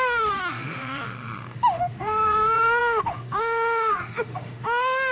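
Newborn baby crying in a string of loud wails, about four, each arching up and dropping off at the end, with short catches of breath between. They are the baby's first cries, the sign that the revived newborn is breathing.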